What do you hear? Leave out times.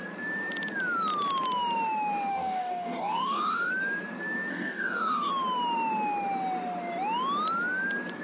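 Ambulance siren wailing, heard from inside the ambulance's cab over steady engine and road noise.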